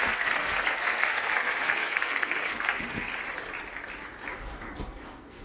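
Studio audience applauding, loud at first and dying away over the second half, breaking into a few scattered claps near the end.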